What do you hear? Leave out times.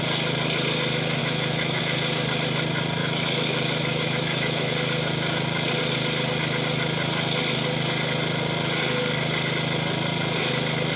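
Gravely 5640's 12 hp Kohler single-cylinder engine running steadily under load, driving a stump-grinder wheel that is chewing into a tree stump.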